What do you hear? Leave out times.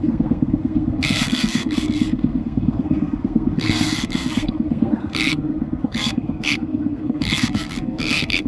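Small skiff's outboard motor running steadily while trolling.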